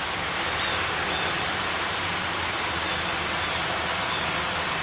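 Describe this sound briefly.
Steady, unbroken rushing of running water at a creek.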